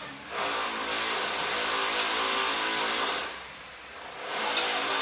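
Chicken pieces and broth sizzling loudly as they are ladled into a hot wok. The sizzle eases about four seconds in, then swells again as more goes in, with a couple of light clicks of the metal ladle against the wok and a steady hum underneath.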